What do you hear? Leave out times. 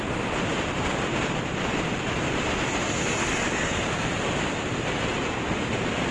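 Loud wind noise rushing over the microphone of a camera mounted on a riding motorcycle, with the Honda CB500's parallel-twin engine running steadily underneath.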